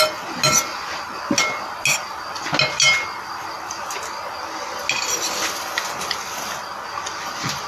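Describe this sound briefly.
Scattered clinks and knocks of utensils and stainless-steel bowls handled on a table during food preparation, coming at irregular moments with short quiet gaps between them.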